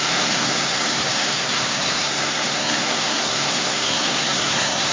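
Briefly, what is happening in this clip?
Waterfall pouring steadily into a rock pool: a continuous, even rush of falling water.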